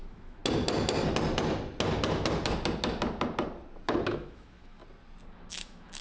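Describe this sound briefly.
Hand-work sounds from wrapping a sword hilt with flat cord: irregular clicks and knocks.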